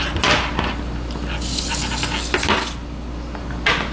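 Hands handling a USB charging cable and heat shrink tubing on a tabletop: a few light clicks and taps, the sharpest about half a second in and a quick pair near two and a half seconds, with a soft rustle between.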